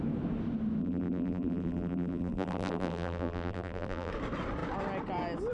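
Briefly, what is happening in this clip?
Wind rushing over the microphone and the rumble of a B&M floorless roller coaster train running at speed, steady and loud throughout. Riders yell out several times.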